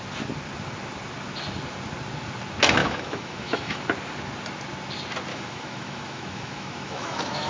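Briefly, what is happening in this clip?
1975 Oldsmobile Delta 88's power convertible top being lowered.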